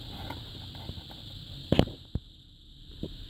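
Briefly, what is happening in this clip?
A screwdriver clicking against the tabs of a JVC KD-G401 car radio's sheet-metal casing as it is pried open.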